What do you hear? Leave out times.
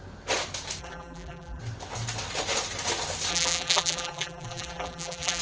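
Pots bubbling on a gas stove, a pot of water coming up to the boil beside a pan of simmering tomato sauce.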